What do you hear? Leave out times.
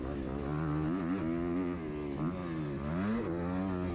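Kawasaki KX250 four-stroke motocross bike engine at full effort, its pitch climbing and dropping over and over as the throttle is opened and closed and it shifts through the gears on a fast lap. Heard close up from the rider's camera.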